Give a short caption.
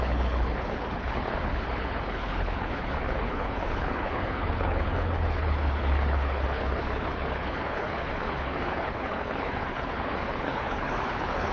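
Heavy rain pouring down on a city street and wet pavement, a loud steady hiss.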